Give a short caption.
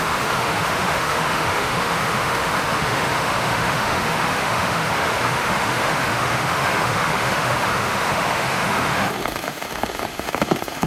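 Heavy rain pouring steadily on the forest and shelter.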